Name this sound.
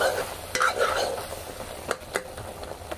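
ladle stirring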